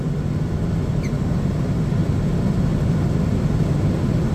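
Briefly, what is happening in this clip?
Engine of a towbarless aircraft tug running steadily, heard from inside its cab while it tows a Boeing 787-10 held by the nose gear.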